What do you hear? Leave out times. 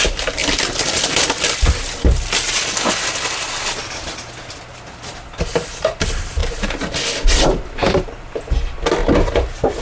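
Cardboard trading-card box being handled: scattered taps and clicks.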